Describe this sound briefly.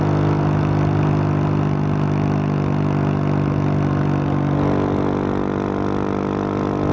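2021 Husqvarna 701 Supermoto's single-cylinder engine through a Wings aftermarket exhaust, heard on board at a steady cruise over a rush of wind and road noise.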